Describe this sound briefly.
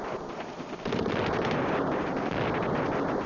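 Rapid automatic small-arms fire from infantry rifles and machine guns.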